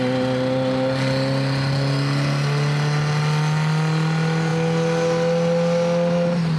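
Turbocharged 2-litre 4G63 engine of a built Mitsubishi Evo 8, heard from inside the cabin at freeway speed: a steady drone that climbs slowly in pitch as the car gains speed, then drops away near the end.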